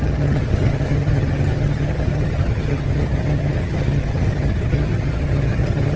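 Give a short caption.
DF11G diesel locomotive idling with a steady low hum, while passenger cars roll slowly past on the neighbouring track.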